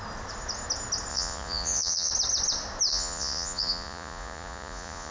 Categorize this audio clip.
Soundscapes > Nature